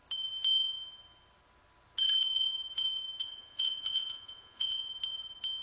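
A small high-pitched metal chime struck again and again at one pitch, each strike ringing briefly: two strikes under half a second in, a quick cluster of strikes a little after two seconds, then single strikes about every half second. A faint steady tone runs underneath.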